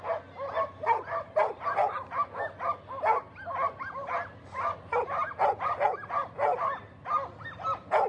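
A team of open-class sprint sled dogs in harness barking and yipping over and over, several calls a second, in their excitement to be off at the start.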